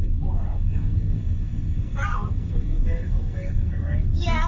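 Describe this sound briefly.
Car interior with a window open: a steady low rumble of road and wind noise.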